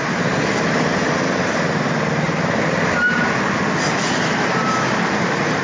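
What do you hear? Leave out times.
Dense rush-hour road traffic: a steady wash of engine and tyre noise from many vehicles, with a few short high tones.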